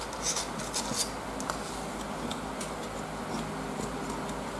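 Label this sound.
hand tool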